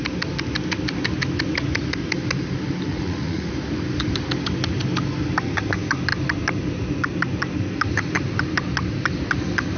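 A squirrel's rapid clicking alarm chatter: sharp clicks at about five a second, breaking off for about a second and a half partway through, over a steady low background hum.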